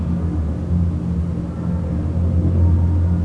R. Conde da Praia da Vitória, Angra do Heroísmo, Portugal - Seismological station
Seismological station, the sound of the wind on the terrace of the building activating the vibration of a metal surface, and some pidgeons.